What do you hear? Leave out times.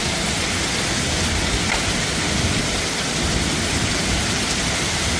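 Heavy thunderstorm rain pouring down steadily.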